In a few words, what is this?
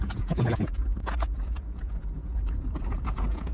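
razor blade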